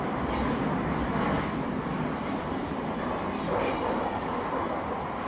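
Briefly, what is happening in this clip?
Bucharest Metro line M2 train running through a tunnel, heard from inside the car: a steady running noise of wheels on the track.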